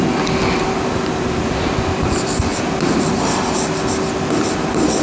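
Writing: a pen scratching in short strokes, with scattered light taps and a faint steady hum underneath.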